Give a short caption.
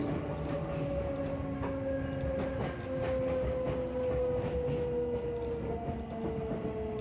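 Inside an Odakyu 1000 series commuter train car while running: the traction motors and GTO-VVVF inverter give a steady tone that falls slowly in pitch as the train slows. Wheel and rail rumble lies under it, with occasional clacks at rail joints.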